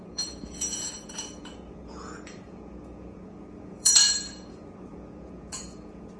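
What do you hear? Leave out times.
A metal spoon clinking on a ceramic tile floor as an African grey parrot picks it up, taps and drops it: about a dozen irregular clinks, each ringing briefly.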